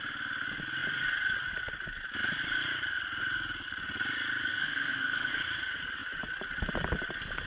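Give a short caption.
Enduro motorcycle engine revving up and down as the bike works over a rutted, rocky dirt track, heard through a helmet-mounted camera.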